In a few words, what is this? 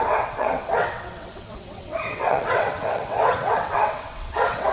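chickens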